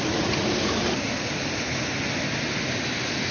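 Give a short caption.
River water rushing over rocks: a steady, loud rush.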